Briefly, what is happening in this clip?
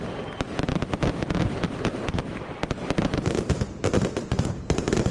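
Mascletà firework barrage.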